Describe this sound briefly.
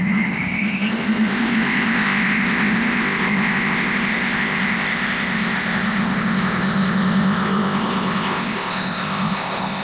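Turbocharged International pulling tractor's diesel engine at full throttle, dragging a weight-transfer sled down the track.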